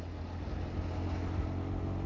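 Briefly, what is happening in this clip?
Motorcycle engine running as the bike rides along, its pitch shifting with the throttle.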